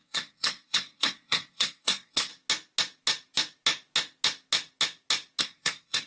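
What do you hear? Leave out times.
Hand hammer striking steel rivets, peening them over to rivet horn blocks onto mild-steel locomotive frame plates: a few light taps.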